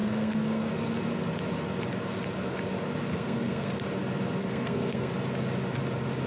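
Knife blade cutting and shaving thin curls from a resinous pine fatwood root: a string of short, crisp cutting clicks and scrapes at an uneven pace, over a faint steady low hum.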